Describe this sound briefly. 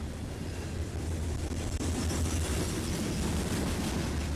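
Covered hopper cars of a freight train rolling past close by.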